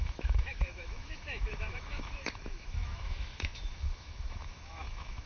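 Wind buffeting a GoPro's microphone, loudest about half a second in, with faint distant voices and two sharp clicks about a second apart near the middle.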